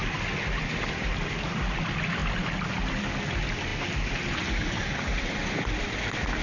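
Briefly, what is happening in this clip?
Small waterfall trickling and splashing down a rock face.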